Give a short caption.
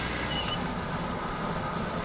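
VAZ-2109's four-cylinder petrol engine heard from inside the engine bay while the car drives.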